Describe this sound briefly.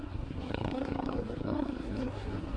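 Honda CRF250 single-cylinder trail-bike engine running under way.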